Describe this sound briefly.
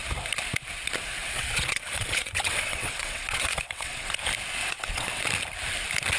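Big whitewater rapids churning and crashing right over a GoPro camera: a loud, constant rush of water broken by many sudden sharp splashes and hits on the camera, the loudness surging up and down throughout.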